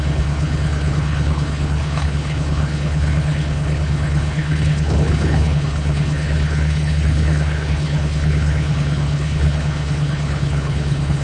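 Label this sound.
truck engine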